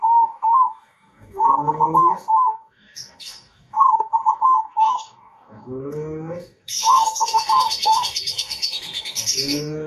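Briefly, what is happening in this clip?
Caged zebra dove (perkutut) cooing.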